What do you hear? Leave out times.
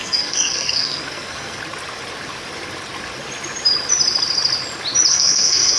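Small birds singing in repeated high chirping phrases over the steady rush of a flowing creek.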